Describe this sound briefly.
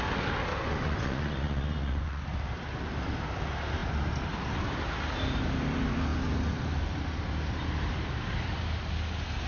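Steady road traffic on a busy city road, cars and auto-rickshaws passing.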